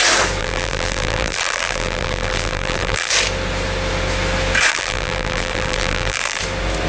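A stiff push broom sweeping grit and dust across asphalt, five short brushing strokes about a second and a half apart, over the steady hum of a work truck's engine.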